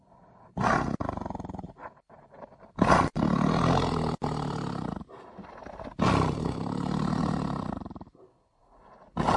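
Tiger roaring: a run of about four deep roars, starting about half a second in, each starting and stopping abruptly. The loudest comes about a third of the way through.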